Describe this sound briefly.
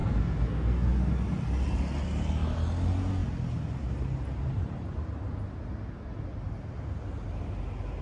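A car passing close by on a city street.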